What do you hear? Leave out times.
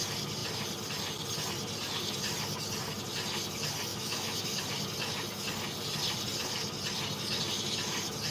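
Flat lap running wet while a quartz egg is ground against a spinning diamond-coated lapping disc: a steady rushing, gritty hiss of water and stone on the disc.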